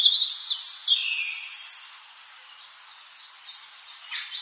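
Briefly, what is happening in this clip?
Songbirds chirping and singing in a run of short whistled phrases and quick trills, coming and going throughout.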